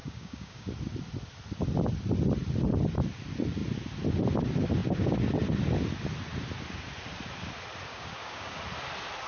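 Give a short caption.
PKP Intercity EP07 electric locomotive hauling a passenger train past at speed.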